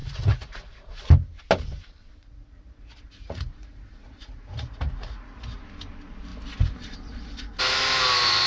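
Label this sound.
angle grinder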